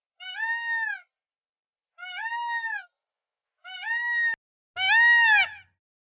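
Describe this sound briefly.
Indian peafowl (peacock) calling.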